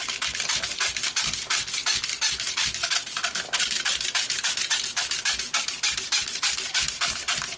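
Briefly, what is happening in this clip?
Steel razor blades in a multi-blade holder scraping rapidly back and forth across a granite slab, shaving cured UV-curing repair adhesive down level with the stone.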